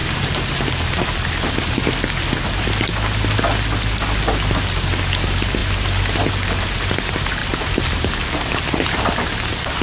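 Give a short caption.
Steady rain with many individual drops ticking close by, over a low rumble of wind.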